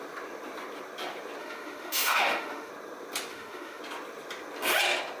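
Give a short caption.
Nylon zip ties being pulled tight through their locks.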